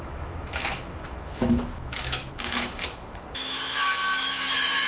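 A few knocks and scrapes as a circular saw is set against a wooden 4x4 post, then about three and a half seconds in the saw starts and runs with a steady whine, cutting into the post.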